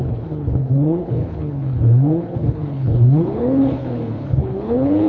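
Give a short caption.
BMW G20 M340i's 3.0-litre turbocharged straight-six through a Remus cat-back sport exhaust with valves, in Sport mode with the valves on auto.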